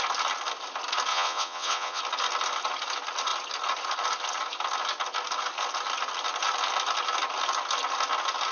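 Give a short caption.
Water trickling from a downspout and splashing into a puddle: a steady, fast run of tiny splashes with no low rumble.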